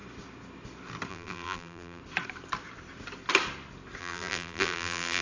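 Plastic blister-carded Hot Wheels cars and their cardboard case being handled. There are a few light clicks and knocks, one louder about three seconds in, then a brief rubbing slide of cardboard near the end.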